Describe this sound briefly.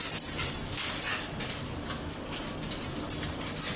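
Forks clicking and scraping on plates as two people eat, in irregular short knocks.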